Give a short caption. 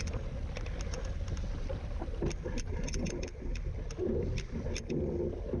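Wind blasting the microphone over the rush of water along the hull of a Laser 2 sailing dinghy under way.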